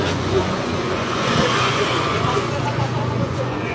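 A motor vehicle passing along the street: a low engine sound under a wash of road noise that swells to a peak about two seconds in and fades, with faint voices of people around.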